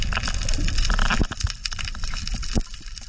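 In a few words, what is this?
water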